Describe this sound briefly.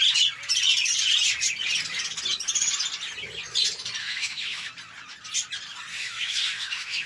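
A colony of budgerigars chattering and squawking, many birds calling at once in a dense, continuous warble.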